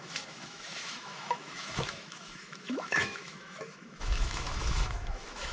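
A backpack being set down on a gravel lakeshore and handled: scattered rustles and light knocks, with one sharper sound a little before three seconds in, then louder rustling with a low rumble from about four seconds in.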